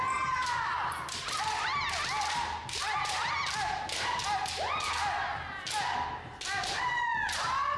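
Kendo bout: fencers' high, drawn-out kiai shouts overlapping one another, with repeated sharp knocks and thuds from shinai strikes and stamping footwork.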